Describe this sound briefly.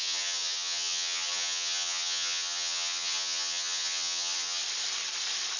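Thin strips of raw beef sizzling in hot vegetable oil in a cast-iron frying pan, just put in and being stirred with a silicone spatula; a steady, even hiss.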